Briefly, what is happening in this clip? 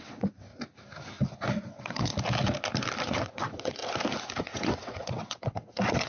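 Crinkling and rustling of clear plastic packaging as a box of washi tape and sticker packs is unpacked by hand, in irregular bursts with a few sharp crackles.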